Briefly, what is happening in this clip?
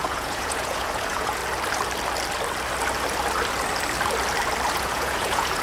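Shallow forest stream running steadily over stones.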